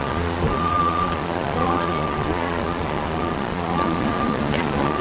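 Vehicle backup alarm beeping on one steady tone, about one beep a second, with the voices of people talking in the background.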